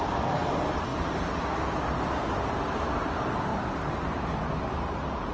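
Steady background hum of city street traffic, an even noise with no distinct events.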